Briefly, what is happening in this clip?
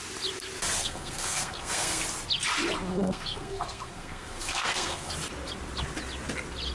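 A fly buzzing close by, with scattered knocks and clatter of household handling.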